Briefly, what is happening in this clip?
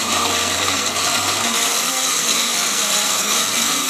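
Electric mixer grinder running at full speed, blitzing bread slices into breadcrumbs.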